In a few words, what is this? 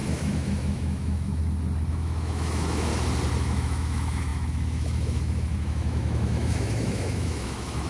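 waves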